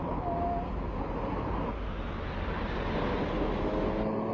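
Steady rumble of a running vehicle engine mixed with street noise.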